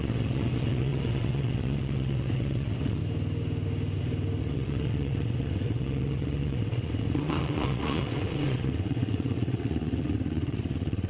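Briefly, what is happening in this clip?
Yamaha YFZ450 quad's single-cylinder four-stroke engine idling steadily.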